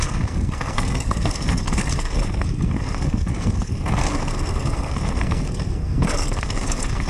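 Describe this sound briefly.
Mountain bike descending a loose, stony dirt trail at speed: tyres crunching over gravel and the bike rattling and clattering, with heavy wind rumble on the microphone.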